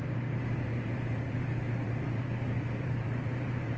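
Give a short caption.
A steady low mechanical hum over an even background hiss, unchanging throughout.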